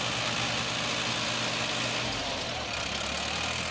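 Diesel engines of a Farmtrac 60 EPI and a Mahindra 575 tractor running hard under load, pulling against each other in a tug-of-war. The engine note drops a little about two seconds in.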